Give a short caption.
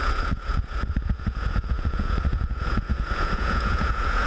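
Go-kart engine running at speed around the track, its note fairly steady with small swells, over a heavy low rumble.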